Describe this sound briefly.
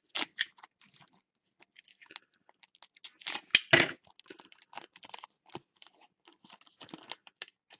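Plastic wrapping and card-pack wrappers crinkling and tearing as a sealed box of basketball card packs is opened and the packs handled, in irregular crackly bursts.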